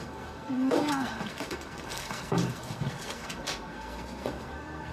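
Long-haired cat: the tail of a meow at the start, then a short low mew about a second in, along with a sharp knock. A second, louder knock comes about halfway through, then a fainter click.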